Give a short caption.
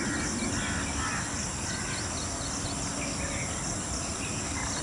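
Outdoor wildlife ambience: a steady, high-pitched drone of insects with scattered short bird calls. A handful of sharp clicks stand out through it.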